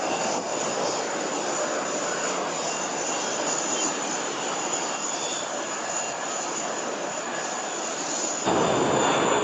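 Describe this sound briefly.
Jet engines of a Boeing 737-800 at takeoff power during its roll and climb-out.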